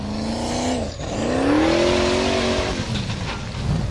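Formula Offroad buggy's engine revving hard on paddle tyres up a steep gravel slope. The revs climb, drop sharply about a second in, then rise again with a hiss of spraying gravel. They fall away near the end, with a few knocks as the buggy rolls over.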